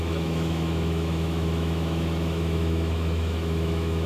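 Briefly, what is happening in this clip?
Cessna 172SP Skyhawk's four-cylinder Lycoming engine and propeller running steadily at climb power, heard from inside the cockpit as a loud, even drone.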